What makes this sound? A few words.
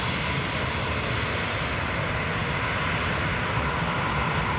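jet engine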